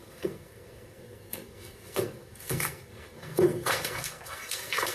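A kitchen knife blade scraping and tapping against a cardboard box as it slits open the box's end flap: a string of short scrapes and knocks, the loudest about three and a half seconds in.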